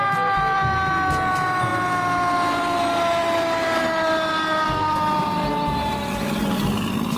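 Fire truck siren sounding one long continuous tone that falls slowly in pitch, with the truck's engine running underneath.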